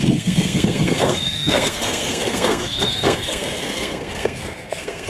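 High-pitched whine of radio-controlled monster trucks' electric motors and gears at full throttle, wavering slightly in pitch and fading as the trucks race away across the dirt, with a few scattered knocks.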